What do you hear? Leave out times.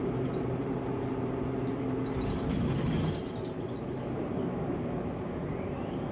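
Interior noise of a Mercedes-Benz Conecto NGT city bus under way: its M 936 G natural-gas engine and running gear make a steady drone whose pitch shifts a couple of times, with road noise.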